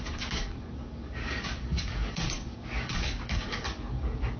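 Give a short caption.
Dog claws clicking and scrabbling on a hard plank floor as a golden retriever and puppy play, in about five short flurries of sharp clicks.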